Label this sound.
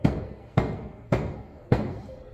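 hammer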